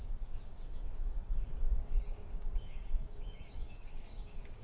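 Wind noise on the microphone, swelling and easing, with small birds chirping repeatedly in the background.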